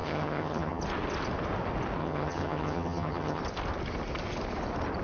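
Mountain bike descending a packed-dirt trail: tyres rolling on dirt, wind buffeting the camera microphone, and a steady run of small clicks and rattles from the bike.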